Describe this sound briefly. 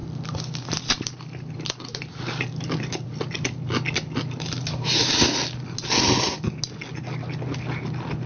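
Close-up eating sounds of Shin Ramyun cup noodles.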